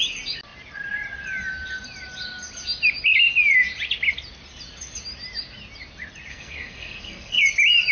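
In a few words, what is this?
songbird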